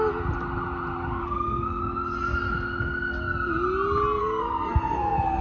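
Emergency-vehicle siren wailing: one slow rise in pitch, then a long slow fall, beginning to rise again at the end.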